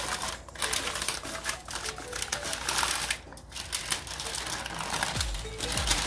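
Parchment paper crinkling and rustling as gloved hands lift it to roll a flat layer of raw ground meat into a log.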